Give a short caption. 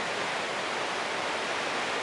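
Steady rush of a large, high-volume river waterfall, an even wash of falling water.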